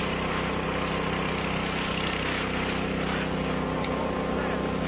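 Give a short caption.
An engine running steadily at idle, a constant hum with no change in pitch.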